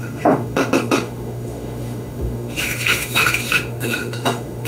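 A metal spoon stirring seasoned breadcrumbs in a glass pie dish, clinking and scraping against the glass. A few light taps come about half a second to a second in, then spells of scraping about three seconds in and again near the end.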